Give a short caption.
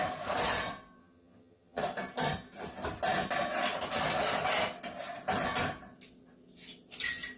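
A kitchen utensil scraping and knocking against a pot and containers as thick halaya is scooped out, in irregular bursts of clinks and scrapes.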